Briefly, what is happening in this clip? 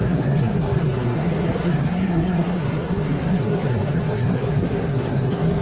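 Steady low mechanical hum running without change.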